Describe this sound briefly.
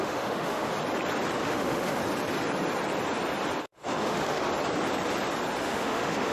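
Ocean surf.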